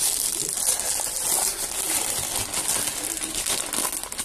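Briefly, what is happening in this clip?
Plastic courier mailer bag crinkling and tearing as it is handled and pulled open by hand.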